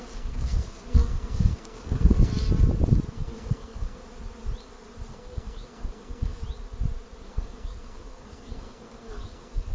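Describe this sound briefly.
Carniolan honeybees buzzing in a steady hum as they fly around the hive entrance.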